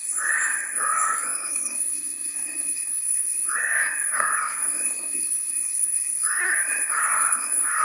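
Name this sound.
crow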